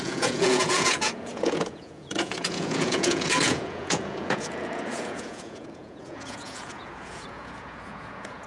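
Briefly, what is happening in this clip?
Tools and gear being handled in a work van: a door opening, with repeated metal clanks, knocks and rattles as equipment is moved about.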